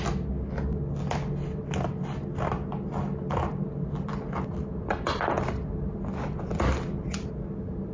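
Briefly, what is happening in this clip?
Irregular taps, clicks and scrapes of kitchen work as a cake is cut up and packed for freezing, over a steady low hum.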